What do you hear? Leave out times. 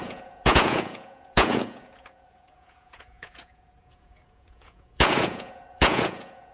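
Handgun shots.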